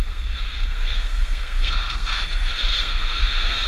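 Wind buffeting the microphone of a camera worn by a skier moving downhill, over the steady hiss of skis sliding on hard-packed snow. The hiss grows louder about halfway through.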